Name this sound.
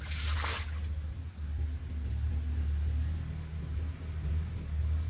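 water splash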